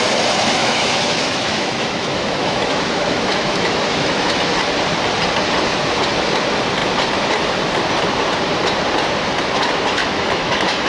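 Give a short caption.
Freight cars and a caboose of a steam-hauled logging train rolling past, wheels clattering on the rails.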